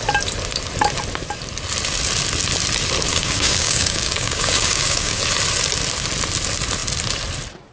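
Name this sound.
hiss and shovel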